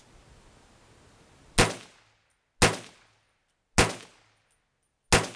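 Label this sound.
rifle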